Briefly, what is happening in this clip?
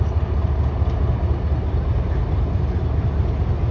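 A diesel train engine idling with a steady low rumble.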